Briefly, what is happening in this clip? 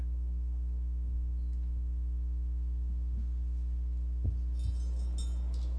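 Steady electrical mains hum from the room's sound system.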